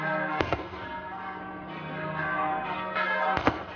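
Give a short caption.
Church bells ringing without a break.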